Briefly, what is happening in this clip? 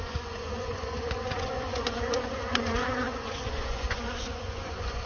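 Honeybees buzzing as they pour out of a freshly opened hive entrance disc, a steady buzz that grows a little louder as more bees take to the air. The bees are agitated after being moved and go for the beekeeper.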